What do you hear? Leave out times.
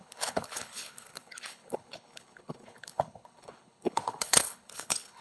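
Stiff calf vellum crackling and rustling as it is handled and rubbed down over the edges of a book's boards, in short bursts.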